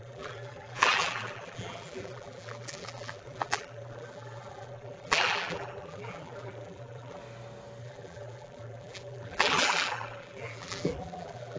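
Baseball batting practice: three sharp hits of bat on ball, about four seconds apart, each with a short fading tail, over a steady hum.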